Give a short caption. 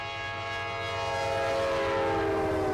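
Freight locomotive sounding its air horn, a multi-note chord, over the hum of its engine.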